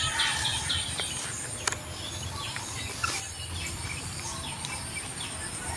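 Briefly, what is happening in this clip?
Forest ambience.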